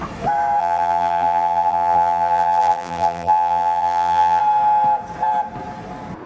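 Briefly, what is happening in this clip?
Train horns sounding in long, steady chords of several notes, with short toots and stretches of train rumble and hiss between them.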